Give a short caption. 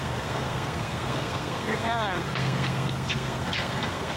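Distant voices of players on an outdoor basketball court over a steady hiss and low hum of the recording.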